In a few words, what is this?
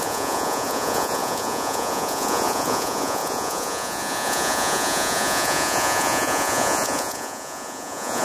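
forge fire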